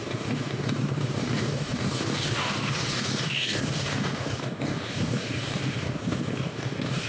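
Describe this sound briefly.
S&S 88 cubic-inch V-twin engine of a custom rigid-frame chopper running at a steady speed, a continuous rapid pulsing beat.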